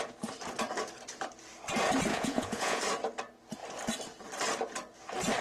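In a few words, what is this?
recoil starter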